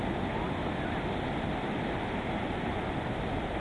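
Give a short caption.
Ocean surf breaking and washing in: a steady rushing noise.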